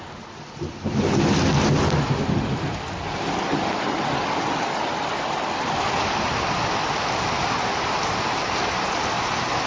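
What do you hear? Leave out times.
Heavy rain pouring onto a concrete rooftop, a dense, even hiss.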